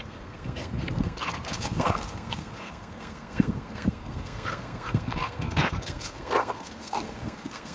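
Golden retriever making short, irregular breathy sounds and whines while it runs about.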